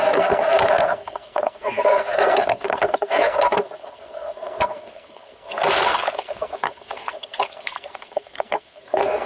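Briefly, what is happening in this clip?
Water splashing and sloshing close to the microphone as a black bass is held in the water and released, with many short knocks and rustles of handling.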